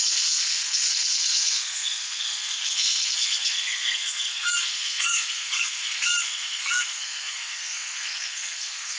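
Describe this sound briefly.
Bird calls.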